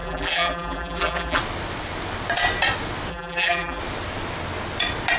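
Rice being served from an aluminium hagama rice pot: a plastic rice paddle and a stainless steel bowl knock against the pot, giving about seven sharp metallic clinks, the loudest about two and a half seconds in.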